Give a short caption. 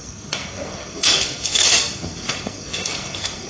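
Handling of a small metal USB adapter on a key-ring chain. There is a light click.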